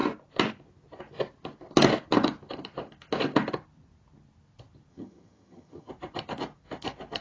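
Small metal parts of a mortise door lock being handled and fitted back into its steel case: a run of clicks, scrapes and light knocks of metal on metal, with a lull of about two seconds midway.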